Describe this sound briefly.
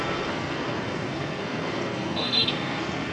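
City street traffic.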